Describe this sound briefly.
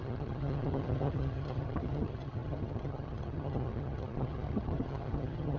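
Wind rushing over the microphone of a Honda scooter rider at about 45 km/h, a steady low rumble with frequent short buffeting thumps, the scooter's running and tyre noise underneath.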